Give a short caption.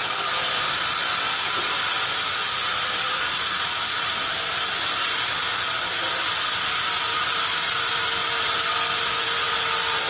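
Sawmill band saw cutting through a squared pine timber on its carriage: a steady high-pitched hiss and rasp of the blade in the wood, with the carriage mechanism running along. It grows a little louder and softer a few times.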